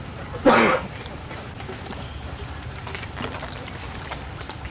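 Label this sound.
water splash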